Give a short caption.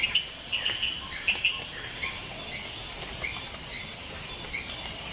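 Tropical forest ambience: a steady high-pitched insect drone with many short, falling bird chirps repeating throughout.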